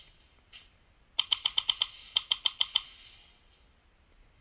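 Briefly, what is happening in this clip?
Airsoft guns firing in quick bursts of sharp clicking shots.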